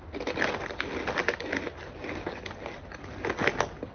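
Snack chip bag crinkling in irregular crackles, a few of them louder near the end.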